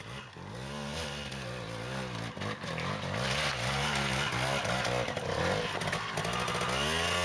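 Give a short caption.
Trials motorcycle engine revving in repeated short blips, the pitch swooping up and down as the bike is ridden up a rocky section.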